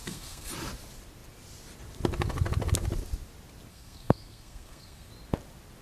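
Rustling and rubbing from a handheld camera brushing against a small shaggy dog's fur, loudest as a rapid crackle between two and three and a half seconds in. Two sharp clicks follow, with two faint high chirps between them.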